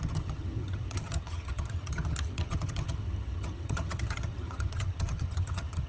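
Typing on a computer keyboard: an irregular run of key clicks as a line of text is entered.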